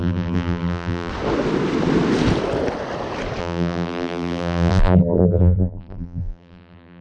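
Water rushing and splashing around an inflatable tube as it slides down a water-slide chute, with wind noise on the camera microphone. About four and a half seconds in comes a louder splash as the tube runs out into the landing pool, then the sound turns muffled and much quieter.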